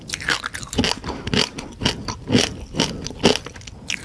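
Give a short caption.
Close-miked crunching and chewing of whole crispy fried rice-field crabs, the shells cracking between the teeth.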